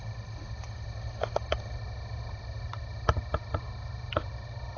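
Scattered short, sharp clicks and taps, about eight of them in irregular spacing, over a steady low hum.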